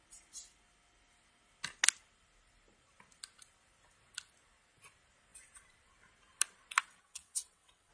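Scattered light clicks and taps close to the microphone, from the recording device being handled. The loudest are a close pair about two seconds in and a quick run of clicks about seven seconds in.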